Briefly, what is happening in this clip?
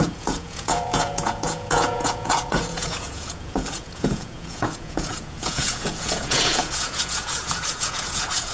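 A metal spoon stirring a wet flour-and-bean batter in a stainless steel bowl, scraping and clinking against the bowl's sides, with the bowl ringing briefly a few times.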